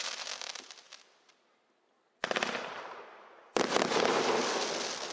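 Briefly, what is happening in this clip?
A 40-shot, 500-gram fireworks cake firing.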